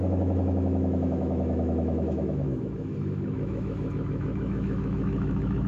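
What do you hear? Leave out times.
1997 Lincoln Mark VIII LSC's 4.6-litre DOHC V8 running through a muffler-deleted exhaust on a cold start.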